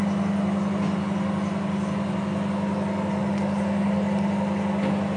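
Steady machine hum with one strong low tone and fainter tones around it, even and unchanging.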